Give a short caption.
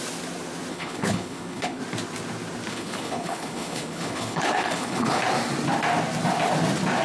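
Gerbil's plastic exercise ball rolling and knocking on a hardwood floor.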